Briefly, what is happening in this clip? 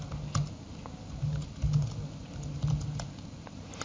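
Laptop keyboard typing.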